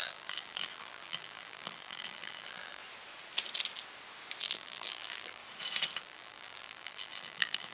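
Light, irregular clicks and clinks of small hard microwave-kiln element pieces being handled, knocked together and set down inside a kiln-brick box.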